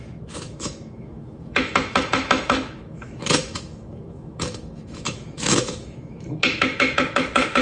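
Plastic measuring spoon knocked repeatedly against the rim of a plastic food processor bowl to shake off mustard: quick clicks at about seven a second. There is a short run about one and a half seconds in, a few single knocks, and a longer run near the end.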